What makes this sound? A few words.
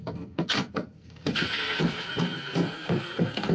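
power drill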